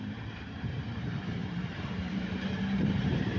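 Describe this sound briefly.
Several coupled ET22 electric freight locomotives passing at low speed, a low steady hum from their motors and blowers over wheel rumble, growing louder as they draw level.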